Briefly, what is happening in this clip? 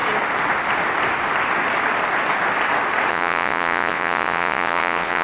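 Audience applauding in a long, steady round of clapping that neither builds nor fades.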